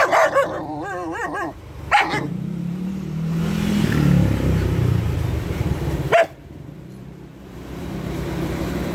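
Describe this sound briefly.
A dog barking in short single barks and yips, about eight of them spread out with long gaps between.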